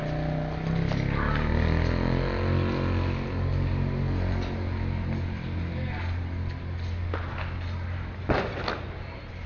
Traditional New Year, The plaza in front of the temple, The sound of firecrackers, Motorcycle sound, Very many children are playing games, Zoom H4n+ Soundman OKM II